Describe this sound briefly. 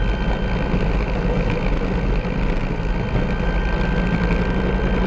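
Bell 412 helicopter in flight: its twin turbines and rotors make a steady, loud drone, heard from a camera mounted on the tail boom.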